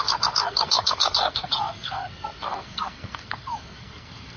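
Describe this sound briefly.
American red squirrel chattering.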